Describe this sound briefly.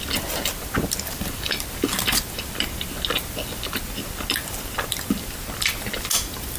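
A person chewing and biting into a saucy chicken sandwich close to the microphone, with scattered wet mouth clicks and smacks.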